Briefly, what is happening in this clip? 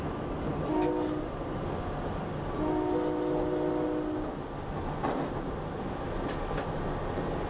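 SEPTA Silverliner V electric commuter train running at speed.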